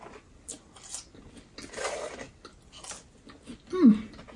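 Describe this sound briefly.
Cardboard takeaway fries box and packaging being handled, with scattered light rustles, scrapes and taps.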